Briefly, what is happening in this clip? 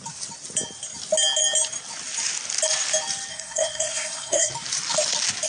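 Bells on a grazing flock of sheep clinking faintly and irregularly, many short rings overlapping.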